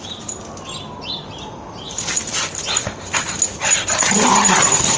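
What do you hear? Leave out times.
Two boxer dogs play-fighting.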